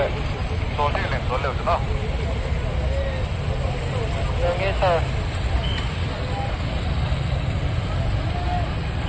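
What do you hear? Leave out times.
Steady low rumble of vehicle engines running (backhoe loaders and motor scooters), with short calls and voices from people now and then.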